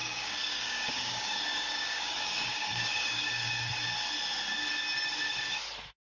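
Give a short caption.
Electric polisher running steadily, buffing a bare aluminium body panel, with a steady high motor whine over the hiss of the pad.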